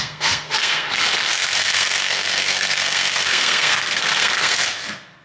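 Hand ratchet wrench turning the forcing screw of a homemade hub puller on a Triumph GT6 hub. A few separate clicks come first, then about four seconds of fast, continuous ratcheting that stops abruptly.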